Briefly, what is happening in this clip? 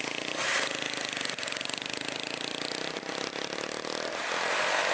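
Small high-revving motorcycle engine, a Honda CBR125 single, running hard. Its pitch repeatedly rises and falls with revs and gear changes, over a steady hiss.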